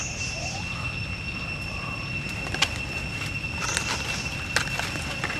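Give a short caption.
Cleaver blade chopping raw chicken feet against a tree branch.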